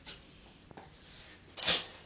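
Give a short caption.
Metal fence hardware clicking and clinking: tension bands, bolts and chain-link mesh knocking against a metal fence post as the panel is fastened on.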